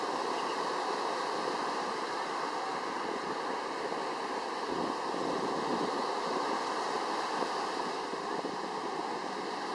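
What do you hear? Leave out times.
Surf washing onto the beach: a steady rushing hiss that swells and ebbs slowly a few times.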